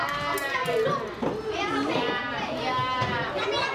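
Classroom of primary-school children talking and calling out together, many high voices overlapping, some with drawn-out vowels.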